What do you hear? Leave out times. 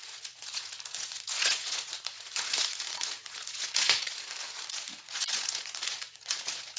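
Diamond-painting kit packaging crinkling and rustling as it is handled.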